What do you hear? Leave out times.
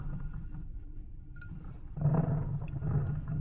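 Hands pressing into and stirring a glass bowl full of water-swollen gel beads (Orbeez): wet squishing and shifting of the beads, coming in several surges.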